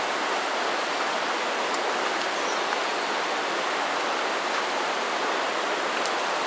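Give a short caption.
Steady rush of river water.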